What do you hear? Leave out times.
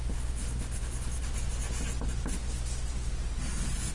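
Wooden pencil writing on graph paper: a run of short, light scratching strokes as two words are lettered by hand.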